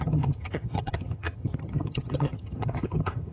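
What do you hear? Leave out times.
Fast-motion handling of a Dell Wyse 5060 thin client's metal case and small screws. A dense, irregular run of light clicks, taps and clatters from a screwdriver, screws and sheet-metal shield as the unit is opened and closed again.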